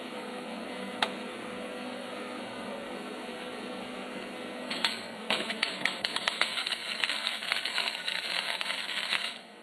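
Wire-feed (MIG) welder arc laying a tack weld on a steel-tube frame corner. About four and a half seconds in, the arc strikes with sputtering pops, then settles into a dense, even crackle for about four and a half seconds and cuts off suddenly.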